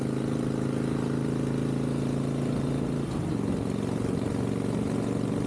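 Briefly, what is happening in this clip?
Harley-Davidson Sportster 1200's V-twin engine running while the motorcycle cruises on the road.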